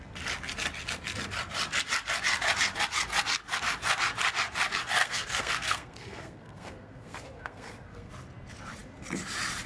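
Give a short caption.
Metal scraper blade scraping loose plaster and grit off a concrete roof surface in rapid short strokes, coming in three long bursts with brief pauses between. In the last stretch the strokes turn lower and more rhythmic, as a wire brush scrubs the surface.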